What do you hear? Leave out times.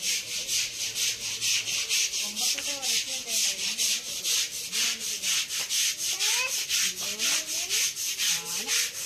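Hand scrubbing of an elephant's wet hide.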